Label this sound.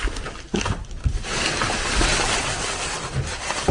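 paper rustling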